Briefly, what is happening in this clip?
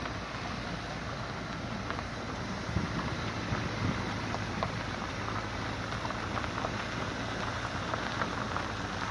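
A vehicle driving on a dirt road: a dense crackle from the tyres on gravel over a low, steady engine drone.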